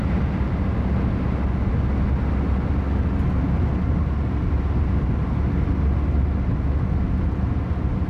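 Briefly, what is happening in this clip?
Road noise of a car driving along an empty road, picked up outside the car: a steady low rumble.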